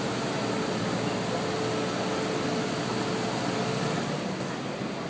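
Steady rushing air noise from a running fan, with a faint steady hum that fades out about four seconds in.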